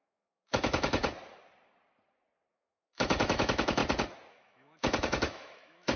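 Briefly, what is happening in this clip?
Bursts of fully automatic gunfire. First come three short bursts from a suppressed submachine gun.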